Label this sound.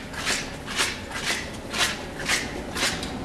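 footsteps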